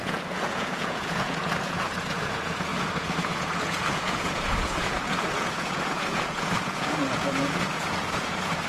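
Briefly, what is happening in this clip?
Steady splashing of a water spout pouring into a pond, a constant even rush.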